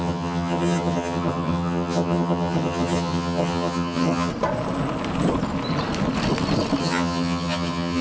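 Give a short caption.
Bicycle riding over a bumpy dirt forest trail, heard from an action camera mounted on the bike.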